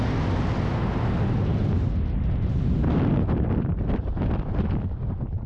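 Rushing freefall wind buffeting the camera microphone, thinning out about three seconds in as the parachute opens and then turning into uneven gusts.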